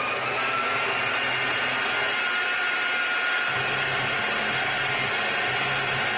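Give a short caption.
CNC mill spindle with a 1/8 inch center drill engraving an aluminium plate.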